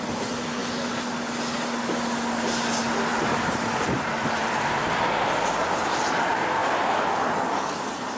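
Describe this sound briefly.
Passenger coaches of a steam-hauled train rolling past, their wheels clattering over the rail joints.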